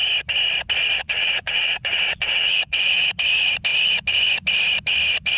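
Kingfisher chick begging: a harsh, rasping call repeated in quick succession, about three a second with short breaks between.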